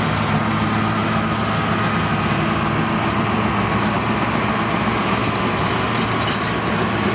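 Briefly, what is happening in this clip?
Caterpillar D5G crawler dozer's diesel engine running steadily under load as the dozer pushes and grades dirt with its blade.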